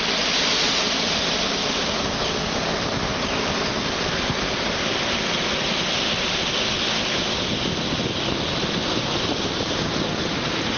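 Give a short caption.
Atlantic surf breaking and washing up a sandy beach: a steady, loud roar of waves without pause.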